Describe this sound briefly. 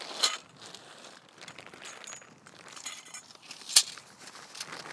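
Tent pole sections clinking and rattling against each other as they are taken out and laid out on the grass, with scattered light clicks.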